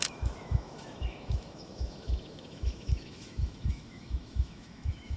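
Low, even thumping pulse, about four beats a second, with one sharp click just after the start and faint bird chirps.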